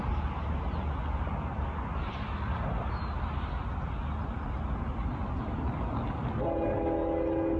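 A multi-chime locomotive air horn sounds one long chord starting a little over two-thirds of the way through, from a train not yet in sight, over a steady low rumble. It is the horn of Union Pacific 7802, a GE AC45CCTE leading a southbound manifest freight, blowing as it approaches the grade crossing.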